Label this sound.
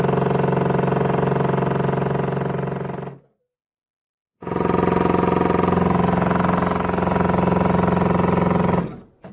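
vibrator machine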